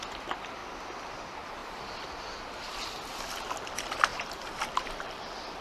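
Shallow river flowing steadily, with a run of splashes and sharp clicks from about two and a half seconds in as a small hooked trout thrashes at the surface and is scooped into a landing net; the loudest splash comes about halfway through.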